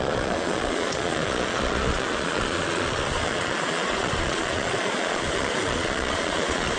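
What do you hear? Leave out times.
Creek water rushing steadily over rocks in a shallow riffle.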